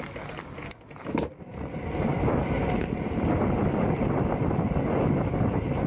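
Wind buffeting the microphone of a bicycle-mounted camera during a road ride, a steady rushing noise that starts after a brief drop in level about a second in.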